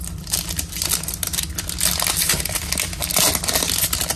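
Wrapper of a Topps baseball card pack crinkling in irregular rustles as hands open it and pull the cards out.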